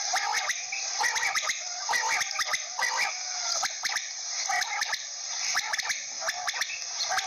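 Quail calling over and over in short, quick notes, with a steady hiss and scattered clicks behind.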